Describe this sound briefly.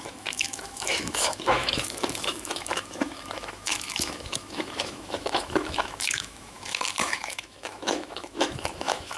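Close-miked chewing and crunching of food: mouthfuls of fried omelette, rice, chili sambal and raw vegetables, with many short crisp bites.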